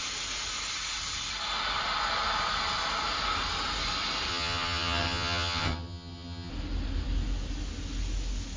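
Plasma cutter slicing through the steel brackets on an old car's rear axle housing: a loud steady hiss that changes tone about one and a half seconds in and cuts off suddenly about five and a half seconds in. A quieter steady hum carries on after the cut stops.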